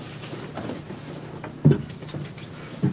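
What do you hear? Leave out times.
Cloth rustling as a button-up dress shirt is pulled off, with a few separate knocks over low steady room hum.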